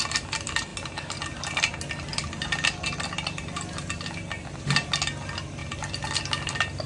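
Ice clinking and rattling against a glass mason-jar mug as milk tea with ice and tapioca pearls is stirred with a plastic straw: rapid, irregular clinks throughout.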